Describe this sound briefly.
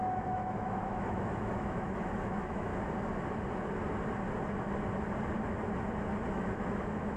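Sapporo Municipal Subway 9000-series rubber-tyred train running through a tunnel, heard from inside the car. A steady, loud rumble carries a thin whine from its Hitachi IGBT VVVF inverter and traction motors.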